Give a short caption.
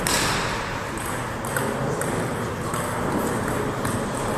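Table tennis doubles rally: the celluloid-type ball clicking off bats and the table in an irregular run of sharp knocks, in a reverberant gym hall.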